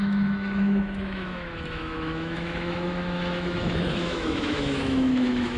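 A passing engine hums steadily. Its pitch drops about one and a half seconds in and again around four seconds in.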